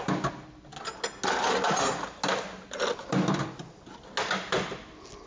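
Metal hand tools clattering in a drawer of a steel rolling tool chest as they are rummaged through, in several separate bursts of rattling.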